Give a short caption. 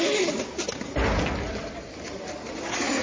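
Quad roller skate wheels rolling on a sports hall floor: a rolling hiss that swells and fades as skaters pass close.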